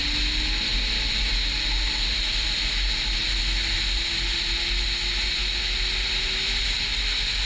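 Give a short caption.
Snowmobile engine running at trail speed.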